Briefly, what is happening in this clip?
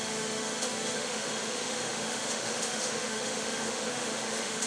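Steady hum of the running EVG 520IS wafer bonder station, several steady tones over a noise bed. A few faint clicks sit on top of it.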